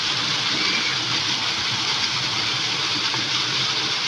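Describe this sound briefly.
Garden wall fountain running: three foaming jets and thin sheets of water falling from the wall splash steadily into a shallow stone basin, a constant hiss of splashing water.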